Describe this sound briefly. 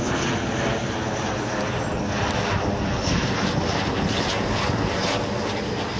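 Military fighter jet passing overhead.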